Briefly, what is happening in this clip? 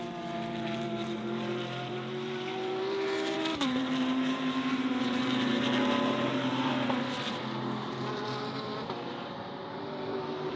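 GT race cars racing past at speed, a stream of them one after another: engines climbing in pitch under full throttle, dropping sharply at each upshift, several cars overlapping as they go by.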